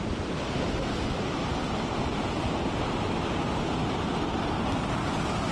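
Ocean surf breaking and washing up the beach, with wind rumbling on the microphone; the sound is a steady wash with no separate events.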